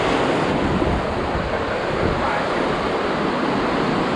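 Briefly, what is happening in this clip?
Ocean surf breaking and washing up the sand in a steady rush.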